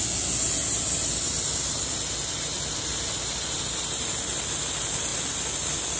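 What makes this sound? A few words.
air polisher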